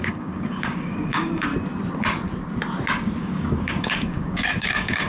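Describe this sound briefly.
A spoon clicking and clinking against porcelain bowls as natto, okra, negitoro and pickled radish are stirred with sauce and spooned onto rice. Scattered single clicks.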